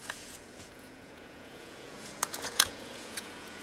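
Trading cards being handled and flipped through by hand, card stock rustling faintly with a few short clicks as the cards' edges knock and slide against each other.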